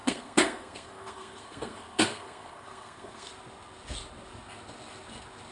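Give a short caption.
Hyundai Elantra four-cylinder engine.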